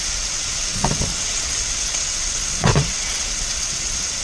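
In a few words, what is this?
knife chopping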